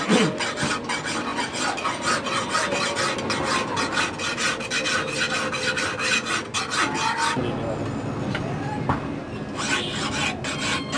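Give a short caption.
A hand file rasping against metal in rapid repeated strokes.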